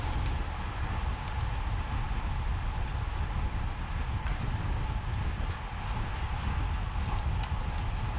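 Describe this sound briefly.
Steady rush of wind on a bike-mounted camera's microphone while riding a road bike at about 40 km/h, with the hiss of tyres on asphalt underneath.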